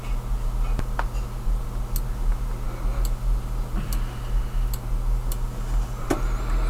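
A handful of sharp, scattered computer mouse clicks over a steady low electrical hum; otherwise near silence.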